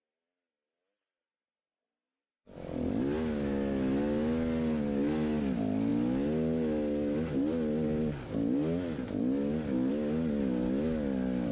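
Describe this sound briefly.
Dirt bike engine revving up and down again and again under the throttle while working up a steep hill climb.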